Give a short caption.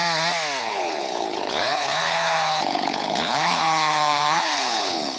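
Two-stroke petrol chainsaw cutting through tree limbs.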